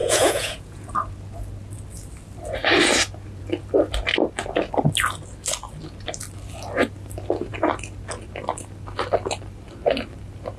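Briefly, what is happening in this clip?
Close-miked eating sounds: biting into and chewing strawberry fresh-cream cake and green grapes, a dense run of wet mouth clicks and crunches.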